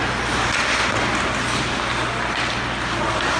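Ice hockey play in a rink: a few sharp knocks of sticks and puck, the loudest about half a second in, over a steady background hum.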